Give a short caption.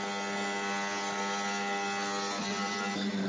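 Benchtop hollow-chisel mortiser running, its electric motor giving a steady hum. The square chisel plunges again and again into a wooden rail to cut a mortise, with a short crunch each time it bites.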